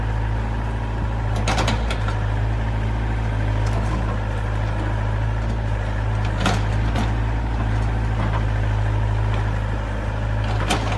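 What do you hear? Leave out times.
Doosan 60-7 mini excavator's diesel engine running steadily under hydraulic load while it digs soil, swelling in level a couple of times as the arm works.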